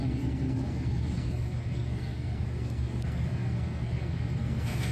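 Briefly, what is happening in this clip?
A steady low rumble in the background.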